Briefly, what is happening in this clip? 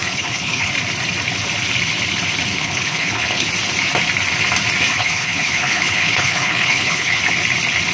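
Pieces of shark frying in hot oil in a wok: a steady crackling sizzle that grows slightly louder.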